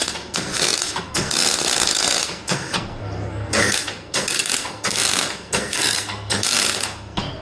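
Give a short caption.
Electric welding, tacking a steel part in place.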